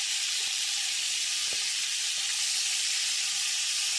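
Raw cubed chicken sizzling steadily in hot oil in a pot, with a spatula stirring through it.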